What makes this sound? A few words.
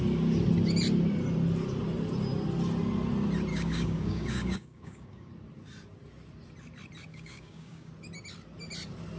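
animal chirps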